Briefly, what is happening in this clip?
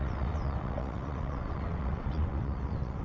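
Steady low background rumble, with faint, thin, high chirps of small birds scattered through it.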